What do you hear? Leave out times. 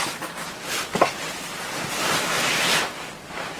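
Shiny nylon John Deere snowmobile suit and nylon jacket rustling and swishing as the suit is pulled on, in irregular bursts of swishing with a few sharp clicks.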